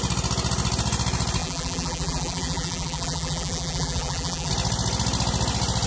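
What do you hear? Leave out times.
Farm tractor's diesel engine running steadily as it drags a cultivator on cage wheels through flooded paddy mud, puddling the field before rice planting.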